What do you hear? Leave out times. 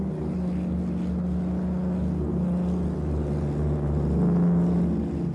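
Rolls-Royce Merlin V12 piston engines of a four-engined Canadair C-4 Argonaut airliner running with propellers turning, a steady loud drone.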